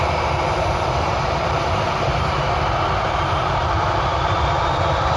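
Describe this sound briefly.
An Airbus A319's twin CFM56 turbofan engines spool up to takeoff thrust for the takeoff roll.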